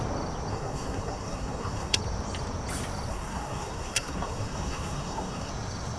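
Steady rushing open-air noise with insects trilling in a fast, even high-pitched pulse, and a few sharp clicks.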